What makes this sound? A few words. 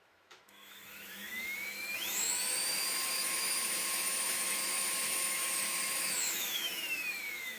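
vacuum cleaner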